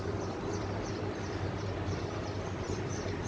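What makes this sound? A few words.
background noise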